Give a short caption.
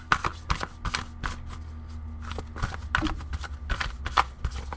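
A deck of oracle cards being shuffled by hand: a rapid, irregular run of soft card flicks and slaps, with a faint steady hum underneath.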